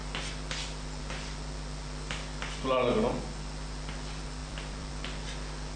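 Chalk on a blackboard: a scatter of short clicks and taps as grid lines and small marks are drawn. About three seconds in comes one brief voiced sound from the man, a short word or hum that falls in pitch.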